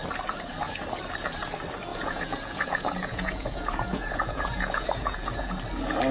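A steel pot of meat stew simmering on the stove: soft, irregular bubbling and popping of the broth.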